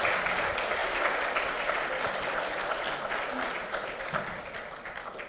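Congregation applauding, the clapping gradually thinning and dying away near the end.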